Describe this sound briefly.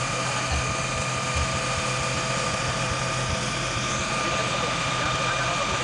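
Boat engine running at a steady drone, with a constant hum over engine and water noise.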